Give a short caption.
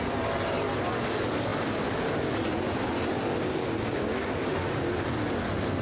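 Several 602 crate dirt late model V8 engines running around a dirt oval, their pitch rising and falling as cars pass and swell under throttle on and off the corners.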